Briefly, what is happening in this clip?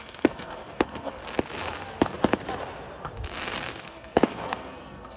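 Fireworks going off uncontrolled after the van storing them caught fire: about ten sharp bangs of bursting shells, some in quick pairs and triples, with stretches of crackling hiss between.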